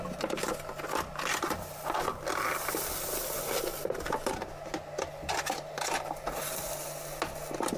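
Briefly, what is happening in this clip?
Adhesive build-plate sticker being peeled off a heated glass 3D-printer bed: irregular crackling and sticky tearing with scrapes and light knocks of the sheet, over a steady low hum.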